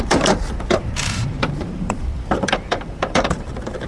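Screwdriver clicking and scraping against screws and the sheet-metal case of a toaster oven: a run of irregular small clicks and taps, with a short scrape about a second in.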